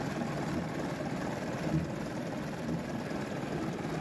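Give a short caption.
1962 Nuffield 460 four-cylinder diesel tractor engine running steadily, heard from the driver's seat.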